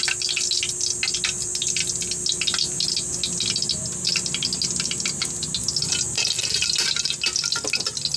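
Cooking oil crackling and spitting in a wok as it is poured in and heats, a dense run of small pops, with a louder stretch of hissing about six seconds in.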